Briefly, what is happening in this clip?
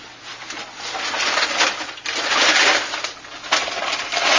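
Handling noise from an iPhone being pressed, rubbed and moved about by hand on a work mat.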